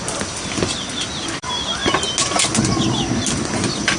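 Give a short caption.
Wood fire crackling faintly under a cooking pot on an open hearth, with scattered sharp clicks.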